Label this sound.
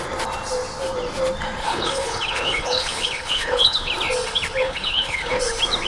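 bird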